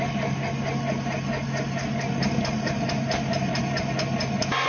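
The starting fan of a wood gas generator running with a steady hum, drawing air through the lit wood to get the generator going. Sharp clicks come thick and fast in the middle, and the sound changes abruptly near the end.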